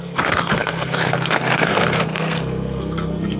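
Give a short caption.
Crisp fish crackers being bitten and chewed close to the microphone: a run of sharp crunches and snaps.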